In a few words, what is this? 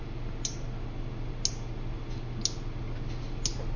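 relay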